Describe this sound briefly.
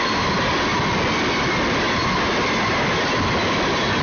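Empty Union Pacific coal hopper cars rolling past at speed: a loud, steady rumble and rattle of steel wheels on rail, with a faint high whine running through it.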